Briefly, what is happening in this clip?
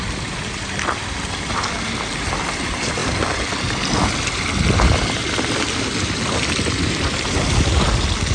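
Water pouring from a stone village fountain's spouts into its basin, a steady splashing trickle.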